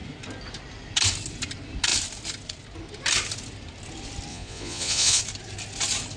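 Hand-held cutting blades snipping through plant stems three times, each a sharp short snap about a second apart. A longer, softer noise follows about five seconds in.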